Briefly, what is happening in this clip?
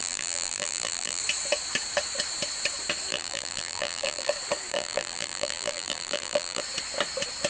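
Wooden pestle pounding chili, salt and shrimp paste for sambal in a tall cylindrical mortar.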